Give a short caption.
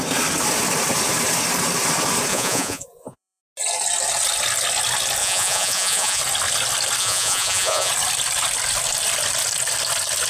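Water from a pump-fed pipe pouring into a tank of water, a steady splashing and gushing.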